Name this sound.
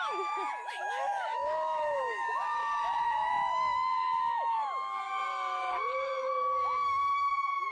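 crowd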